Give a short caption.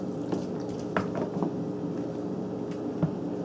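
Wooden spoon stirring chicken and cooked spaghetti into a thick cream sauce in a stainless saucepan: wet squishing with scattered light knocks of the spoon against the pot, over a steady low hum.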